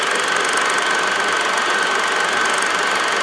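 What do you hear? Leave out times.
A steady mechanical running noise with a rattle, like a motor-driven machine.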